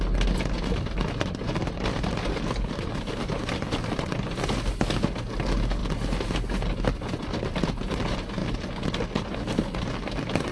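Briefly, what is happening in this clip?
Steady rain falling on window glass, heard as a dense run of small drop impacts over a low, steady rumble.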